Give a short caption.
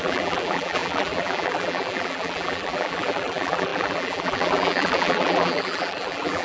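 Steam-hauled passenger train running, its wheels clattering over the rail joints.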